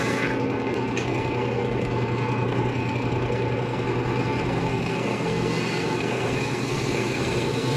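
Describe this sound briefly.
Wood lathe spinning a thin-walled maple lamp shade while a gouge cuts the inside, a steady scraping of tool on wood over a low hum.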